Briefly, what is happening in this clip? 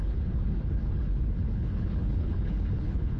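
Loud, steady rumble of a Boeing 737-800's CFM56 jet engines and airframe, heard inside the passenger cabin.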